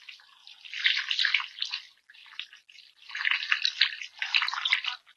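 Water running from a hose and splashing over a whole raw chicken as hands rub and rinse it, coming and going in two main spells.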